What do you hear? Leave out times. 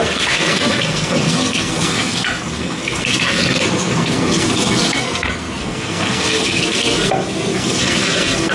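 Kitchen tap running into a sink while dishes are washed and rinsed by hand, with scattered clinks and knocks of crockery and a frying pan.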